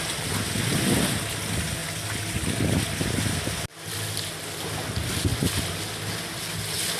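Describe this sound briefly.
Wind buffeting the microphone over water rushing and splashing along the hull of a sailing catamaran under way.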